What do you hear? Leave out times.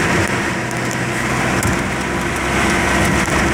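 A steady mechanical hum, like an engine idling, carrying several steady tones.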